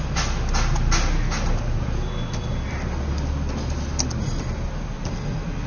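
Computer keyboard being typed on in irregular runs of short key clicks, over a steady low hum.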